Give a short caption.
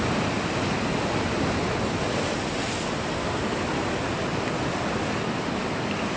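Ocean waves breaking and surf washing steadily, a loud, continuous rush of churning water.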